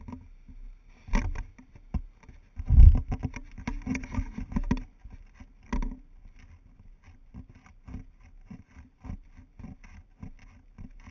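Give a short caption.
Hikers' footsteps on a dirt trail, with the knocks and rattle of a handheld pole-mounted camera as it is carried along.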